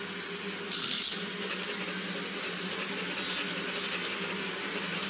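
Pen scratching on paper: one short, sharp scratchy stroke about half a second in, over a low steady hum.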